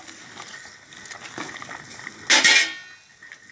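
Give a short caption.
A ladle stirring a pot of boiling broth and knocking against the aluminium pot.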